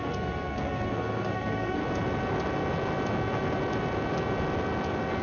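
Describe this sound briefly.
Parrot Disco fixed-wing drone's electric motor and propeller running at full speed with a steady high whine, over a rush of wind noise.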